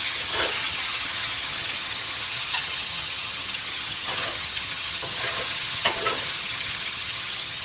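Köfte wrapped in caul fat, with tomatoes and green peppers, sizzling steadily on a hot flat griddle plate over a gas burner. A few short clicks of metal utensils sound over it as vegetables are lifted off.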